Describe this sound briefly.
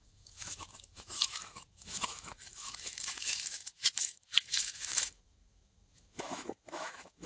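Glossy blue glitter slime squeezed, stretched and folded by hand, giving fast runs of crackling clicks and pops.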